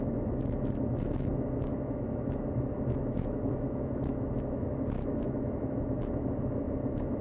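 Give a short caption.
Cirrus SR20's piston engine and propeller running steadily at taxi power, heard inside the cabin as an even drone. Faint scattered clicks sound over it.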